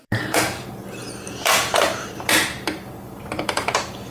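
AIO liquid cooler's pump head being twisted and worked loose from the CPU: irregular creaks and sharp clicks, ending in a quick run of small clicks, a creaking, croaking sound like an audio clip from The Grudge.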